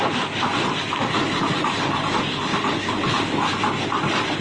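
Whiteboard duster rubbing across the board as the writing is wiped off: faint, irregular scrubbing strokes.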